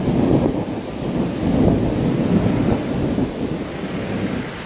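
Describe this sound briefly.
Rolling thunder.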